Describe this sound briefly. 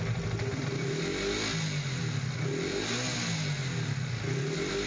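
Yamaha FZ150i single-cylinder engine running, first at a steady idle.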